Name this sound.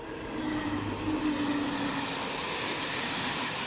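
train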